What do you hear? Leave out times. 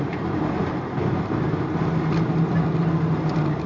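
Cabin noise inside a Boeing 747-400 landing.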